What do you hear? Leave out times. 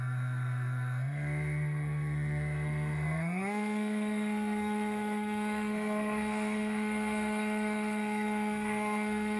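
Motor and propeller of a radio-controlled model plane, heard close from the onboard camera, giving a loud steady whine.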